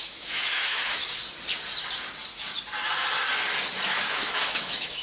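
Metal spoon scraping soft, ripe mango flesh off the skin on a plastic cutting board, in a few long scrapes, with a sharp knock near the end. Birds chirp faintly in the background.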